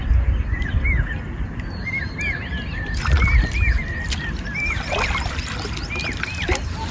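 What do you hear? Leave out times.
Riverside outdoor ambience: birds calling off and on in short chirps, over low rumbling noise that swells and fades several times.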